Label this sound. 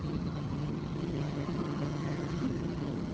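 motorcycle engine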